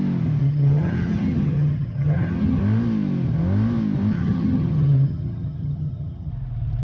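Honda Gold Wing GL1000's flat-four engine revved in about six quick throttle blips, each rising and falling in pitch, then settling to a steady idle near the end.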